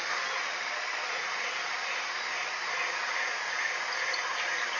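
FLEX 24V Turbo hammer drill in drill mode on speed 2 with turbo on, running steadily under load as a 2½-inch hole saw cuts through a wooden board.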